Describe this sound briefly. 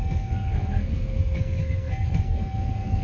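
Long freight train of open gondola wagons rolling past, a steady low rumble of wheels on rail with faint clicks from the rail joints.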